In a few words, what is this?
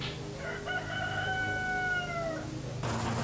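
rooster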